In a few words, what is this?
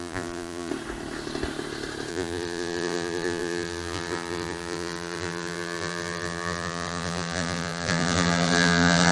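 airplane engine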